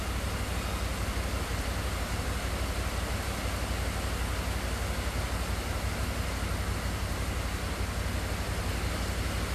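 Heavy rain pouring down steadily: a dense, even hiss with a deep rumble underneath.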